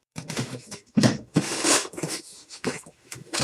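Cardboard case being lifted and opened by hand: irregular rustling, scraping and tearing of cardboard and packing, loudest a little over a second in.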